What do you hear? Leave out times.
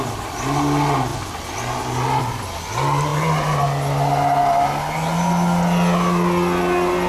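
Engine and propeller of a 95-inch 3DHS Extra 330 giant-scale RC aerobatic plane in flight.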